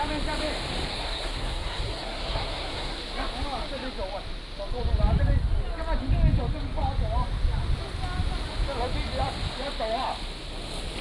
Small port, Sound of the waves, Many tourists